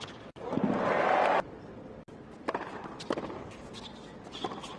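Tennis match sound: a short burst of crowd cheering and applause about a second in, cut off abruptly, then a few single sharp knocks of a tennis ball.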